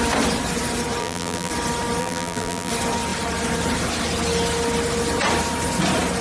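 Heavy hydraulic scrap-metal machinery running steadily: diesel engine and hydraulic pump hum with a constant whine, and short metal clanks near the start and twice near the end as scrap rebar is handled.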